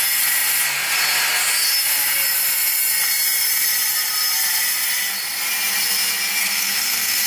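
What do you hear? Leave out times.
Makita handheld circular saw running under load as its blade rips lengthwise through a faceted wooden post, a steady high whine over the noise of the cut.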